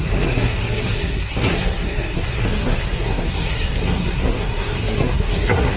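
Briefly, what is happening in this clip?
Wind buffeting the microphone as a gravel bike descends at speed, a steady low rumble, with the 40 mm Maxxis tyres crunching over dirt and gravel and the bike rattling in frequent small knocks.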